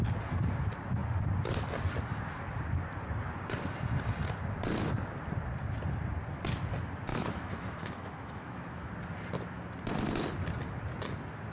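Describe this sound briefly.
Overhead power line arcing.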